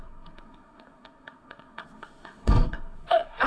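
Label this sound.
thump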